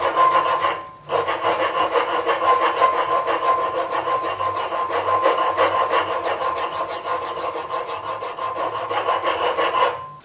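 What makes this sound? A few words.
metal file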